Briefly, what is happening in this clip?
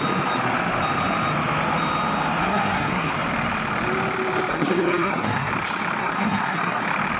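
A 2000 Freightliner FL70 refuse truck's Cummins ISC 8.3 L inline-six diesel running.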